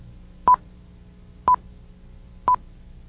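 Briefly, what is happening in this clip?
Broadcast tape countdown leader beeps.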